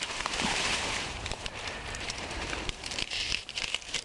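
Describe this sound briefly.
Rustling leaves and crumbling soil as rutabagas are handled and the dirt is knocked off their roots, with a few sharp knocks scattered through.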